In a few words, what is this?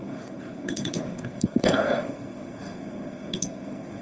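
computer keyboard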